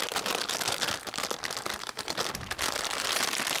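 A plastic bag of drink powder crinkling and crackling as it is handled and pulled at, starting suddenly and going on as a dense crackle.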